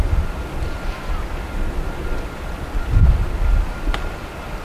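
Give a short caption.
AV-8B Harrier's Pegasus turbofan running at low power as the jet taxis at a distance.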